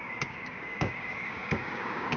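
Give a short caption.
A large knife chopping the husks of palmyra palm fruit against a wooden board.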